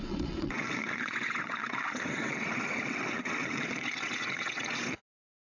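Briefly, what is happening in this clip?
Cordless drill turning a step drill bit through a stainless steel bar submerged in water, picked up by a camera sitting in the water.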